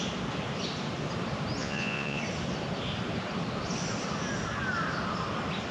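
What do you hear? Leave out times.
Birds calling in the bush over a steady faint background hiss and low hum: scattered short high chirps.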